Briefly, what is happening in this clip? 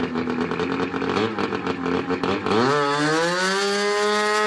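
Golf cart with a 570 cc Yamaha two-stroke snowmobile engine running hard.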